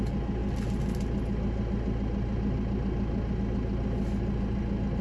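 Deutz-Fahr 6135 tractor's diesel engine idling steadily, heard from inside the cab.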